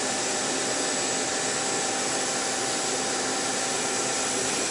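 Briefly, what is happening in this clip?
Hurco VM II CNC vertical machining center running with a steady whirring hiss and a faint high whine.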